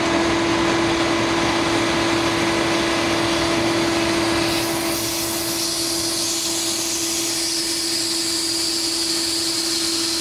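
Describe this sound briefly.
Kato HD1430 excavator's hydraulic pump pushing oil through a flow tester on the breaker line, with the engine running on throttle.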